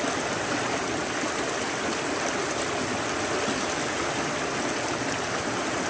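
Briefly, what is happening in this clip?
A shallow, fast river running steadily over a riffle.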